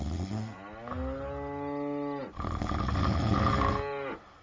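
Cow mooing: two long moos one after the other, each rising in pitch at the start and then held.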